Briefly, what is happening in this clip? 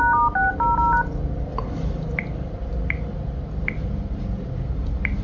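Dialer keypad tones (DTMF) from an LG V60 smartphone as a service code starting with *# is typed.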